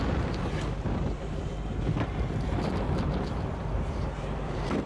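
Shelby GT500's supercharged 5.4-liter V8 idling steadily, with a short knock about two seconds in. Just before five seconds the trunk lid shuts with a sharp thump, after which the idle sounds quieter.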